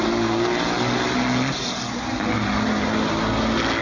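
Two diesel semi trucks accelerating hard side by side in a drag race, their engines running loud under full load. About 1.7 seconds in the engine sound drops off suddenly, and it comes back strongly about half a second later.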